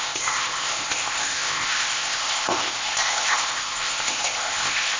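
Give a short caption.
Sliced onions sizzling as they fry in hot oil in an aluminium kadai, with a spatula scraping and clicking against the pan now and then.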